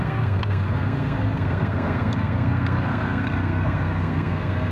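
An engine idling with a steady low hum, with a few faint metallic clicks of a socket wrench tightening a battery terminal clamp.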